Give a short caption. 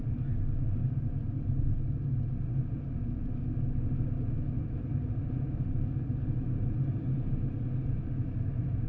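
Steady low drone of a car cruising at motorway speed, heard from inside the cabin: engine and tyre noise with no change in pace.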